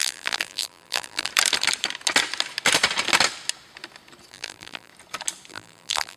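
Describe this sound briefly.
Irregular clicks and light knocks of a black plastic battery end cap and small parts being handled on a plywood workbench.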